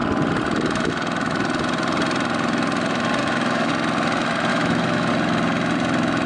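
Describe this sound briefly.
Single-cylinder diesel engines of two-wheel walking tractors running steadily under load as they pull loaded trailers through deep mud and water.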